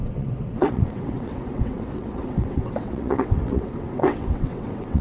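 Hands kneading soft bread dough in a bowl: quiet squishing and pressing, with two sharp knocks standing out, about half a second in and near the end.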